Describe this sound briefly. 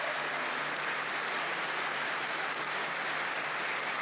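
A large audience applauding steadily, with dense, continuous clapping that neither builds nor fades.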